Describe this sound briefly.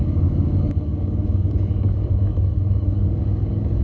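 Honda NC700's parallel-twin engine running at low speed, mixed with a steady low wind rumble on the microphone; the pitch rises and falls gently as it rides.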